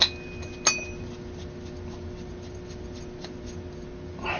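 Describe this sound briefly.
Metal parts of a Lennox pulse furnace's air flapper valve housing being unscrewed and handled.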